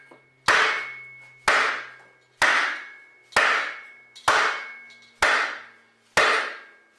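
Steady hammer blows, about one a second, nine in all, striking a wooden block held on top of a cylinder sleeve to drive the sleeve into a Ford 8N tractor engine block. Each blow is a sharp knock with a metallic ring that dies away before the next.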